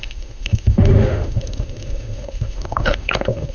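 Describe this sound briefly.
Water noise around an underwater camera: irregular bursts of rushing and bubbling water, heaviest in the lows, with a few sharp clicks.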